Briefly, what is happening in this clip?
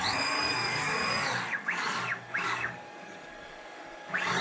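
Stepper motors of a China 6040 CNC router whining through rapid traverses of the gantry at full speed. There are three long moves and two short ones. In each, the whine rises in pitch as the axis speeds up, holds steady, and falls as it slows to a stop.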